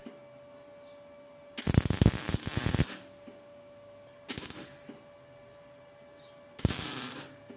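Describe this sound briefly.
Electric arc welding: three short tack welds crackling and spitting.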